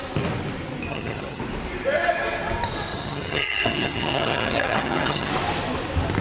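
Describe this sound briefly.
Futsal being played on a wooden indoor court, the ball kicked and bouncing on the floor with sharp strikes, amid players' shouts and calls that echo around the large hall.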